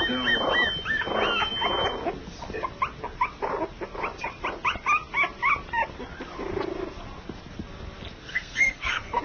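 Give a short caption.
Three-week-old shorty Jack Russell Terrier puppies whimpering and yipping in clusters of short, high calls while they play-fight.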